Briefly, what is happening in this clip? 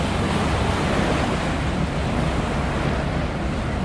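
Wind buffeting the microphone and water washing against a rocky shoreline: a steady rushing noise that swells and eases slowly, over a steady low rumble.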